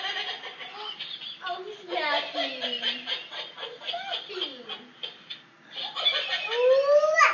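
Plush laughing cow toy giving its recorded laughter, with a toddler's babbling mixed in.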